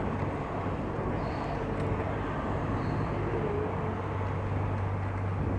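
Steady rush of wind and road noise from riding a bicycle, picked up by an action camera's microphone, with a low steady hum underneath.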